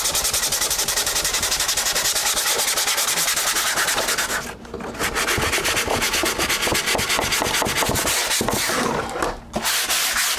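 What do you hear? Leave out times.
Sandpaper rubbed by hand back and forth over a fiberglass-and-resin-covered model airplane wing: a steady, scratchy sanding noise, broken by a few short pauses.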